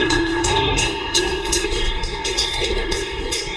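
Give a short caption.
Cowbells clanking and ringing, the strokes coming thick and fast over lingering bell tones.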